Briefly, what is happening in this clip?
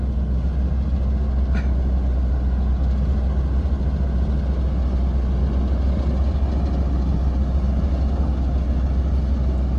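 Diesel engine of a padfoot soil compactor running steadily as the roller moves over loose soil, a strong low drone that holds level throughout, with smooth-drum road rollers running behind it.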